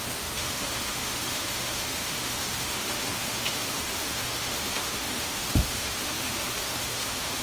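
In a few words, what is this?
rain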